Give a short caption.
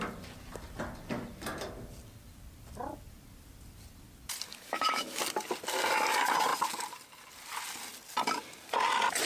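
Stones and rubble clattering and clinking, with a wheelbarrow rattling as it is pushed over rough ground.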